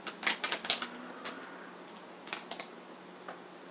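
A small mini tarot deck shuffled by hand: a quick run of light card clicks and snaps in the first second, then a few more around the middle and one near the end.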